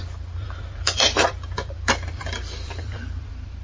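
A few short plastic clicks from a DVD case being opened and its disc handled, a cluster of them about a second in with one more shortly after, over quiet room tone.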